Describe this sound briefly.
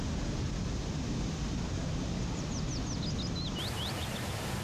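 Rushing water from a monsoon-swollen tiered waterfall pouring over rock: a steady roar whose level and tone shift a few times.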